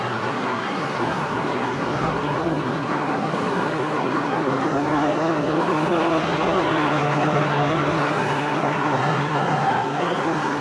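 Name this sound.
engine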